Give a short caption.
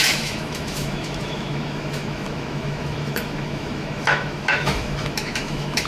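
Scattered small knocks and clicks of epoxy tubes and tools being handled and set down on a hard work surface.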